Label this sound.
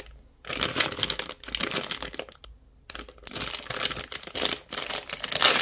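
plastic packaging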